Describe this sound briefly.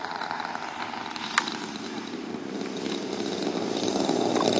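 Twin DLE 20 two-stroke gas engines of a large RC Cessna 310 model running in flight, their pitch dropping as the throttle comes back for the landing approach.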